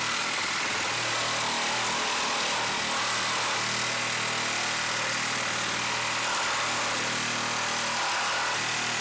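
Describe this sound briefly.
DeWalt XR compact brushless reciprocating saw running steadily under load, its Milwaukee carbide blade cutting through a 4x4 that has six screws driven into it.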